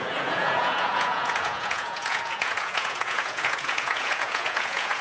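Audience laughing and applauding, the clapping growing dense about half a second in.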